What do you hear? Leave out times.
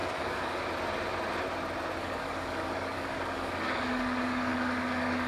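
Cincinnati Cinova 80 vertical milling machine running under power.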